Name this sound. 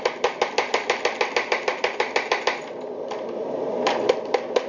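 power hammer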